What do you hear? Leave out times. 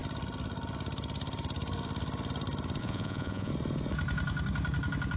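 Kubota ZT155 Plus single-cylinder diesel engines of two-wheel walking tractors running with an even, rapid beat while they haul loaded trailers through mud.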